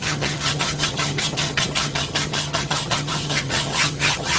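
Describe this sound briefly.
A 2-inch brush loaded with oil paint scrubbed back and forth in quick criss-cross strokes on a primed canvas.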